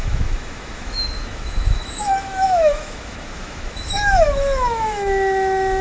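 Wolf howling: a short call that drops in pitch, then a longer howl that slides down and settles into one steady held note.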